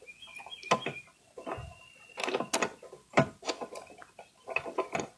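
Scattered faint clicks and light metallic taps from a spark plug socket and extension being turned by hand as a new spark plug is threaded into a small mower engine.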